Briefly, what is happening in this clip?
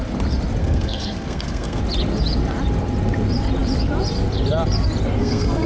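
Busy pedestrian-street ambience: footsteps on paving stones and the murmur of passers-by talking over a steady low rumble.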